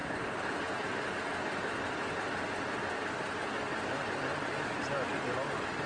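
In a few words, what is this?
background noise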